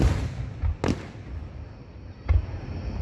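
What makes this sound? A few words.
fireworks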